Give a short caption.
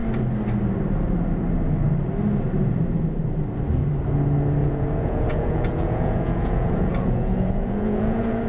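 Ford Fiesta ST's turbocharged four-cylinder engine heard from inside the cabin at track pace. Its note climbs and drops back again and again as it accelerates, changes gear and slows for corners, over a constant low rumble of road noise.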